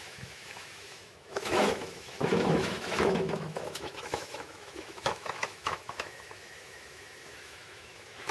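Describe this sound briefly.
Handling and tipping out a black plastic bucket of potato plants into a wheelbarrow: knocks and scrapes of the bucket against the barrow, with soil and roots tumbling and rustling.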